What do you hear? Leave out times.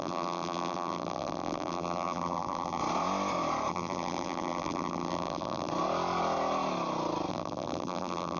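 Yamaha WR250F's single-cylinder four-stroke engine, its revs rising and falling over and over as the dirt bike is worked slowly over rocks at low speed.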